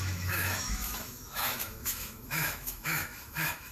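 Hard breathing from exercise: a string of short, forceful exhales, about one every half second to second, from a person working through squats and skipping side kicks.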